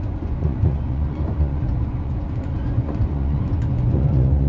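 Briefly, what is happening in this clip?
Interior running noise of a Bombardier AGC B82500 regional train rolling along at speed: a steady low rumble from the running gear, with scattered light knocks.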